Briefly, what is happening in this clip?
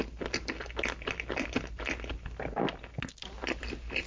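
Close-miked mouth chewing a bite of chocolate cake.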